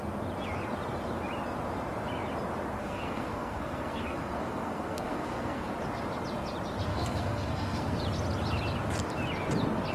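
Steady outdoor rumble that grows louder about six and a half seconds in, with small birds chirping faintly over it, more busily in the second half.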